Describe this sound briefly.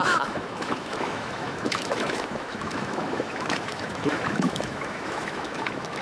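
Shallow lake water lapping and sloshing around a wading angler holding a large catfish in the water.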